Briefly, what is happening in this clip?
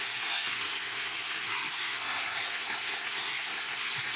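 Large congregation applauding, a dense, steady clatter of many hands clapping.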